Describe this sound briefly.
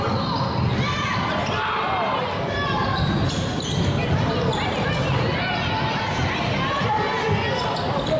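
Gym sound of a youth basketball game: a ball bouncing on the hardwood court, sneakers squeaking and spectators and players talking and calling out, echoing in the hall.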